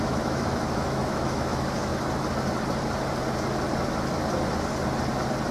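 Steady road-traffic noise with the low, even hum of vehicle engines idling, queued at a closed level crossing.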